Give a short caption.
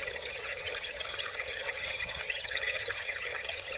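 Small mountain stream running over rocks: a steady babble and splash of shallow water.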